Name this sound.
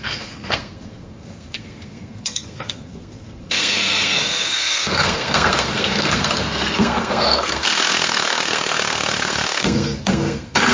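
power tool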